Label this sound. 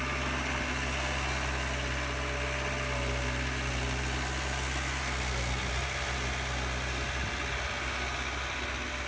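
skid steer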